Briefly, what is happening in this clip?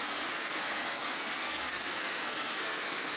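Heavy rain pouring steadily: a dense, even hiss that holds without a break.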